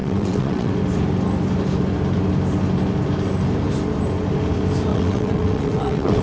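Cabin noise inside a MAZ 206.085 city bus, its Mercedes-Benz OM904LA four-cylinder diesel running with a steady hum over a haze of road and body noise. The sound swells slightly about six seconds in.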